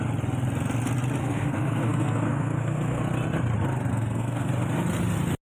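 Motorcycle engine running steadily while riding through street traffic, with wind and road noise. The sound cuts off suddenly near the end.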